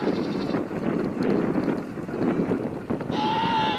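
Sheep bleating: a short bleat at the very start and a longer, louder one near the end, over a steady background rustle.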